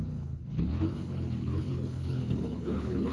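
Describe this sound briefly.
Several motorcycle engines running together and being revved in repeated blips, their pitch climbing and falling again and again.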